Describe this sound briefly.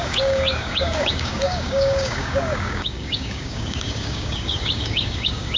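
Birds chirping.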